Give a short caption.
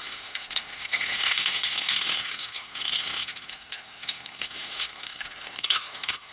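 Metal hand tools and parts clinking and rattling in quick, irregular clicks and knocks during work on a truck's front axle.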